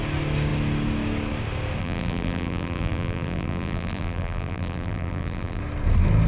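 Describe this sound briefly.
Off-road vehicle engine running steadily, its pitch stepping a little.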